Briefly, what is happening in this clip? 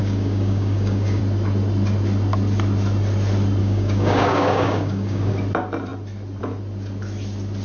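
Steady low hum with handling noise.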